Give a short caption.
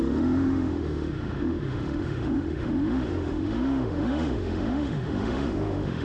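GasGas EX 250F four-stroke single-cylinder dirt bike engine being ridden hard, its revs rising and falling constantly.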